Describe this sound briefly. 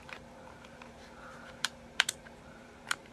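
Black plastic self-inking rubber stamp being pushed down and its lock worked by hand: a string of irregular sharp plastic clicks. The lock is not holding the stamp down.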